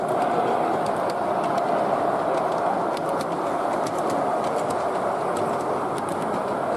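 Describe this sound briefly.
G-scale model diesel locomotive running along its track: a steady rolling whir from its motor, gears and wheels on the rails, with faint scattered clicks.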